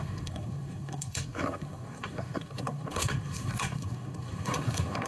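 Metal screwdriver clicking and knocking against the plastic clips and housing of a car's in-tank fuel pump assembly as it is pried at. There are several sharp taps a second or so apart, the loudest about three and a half seconds in, over a steady low hum.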